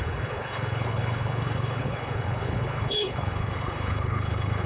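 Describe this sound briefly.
Motorcycle engine running steadily as it rides along a road.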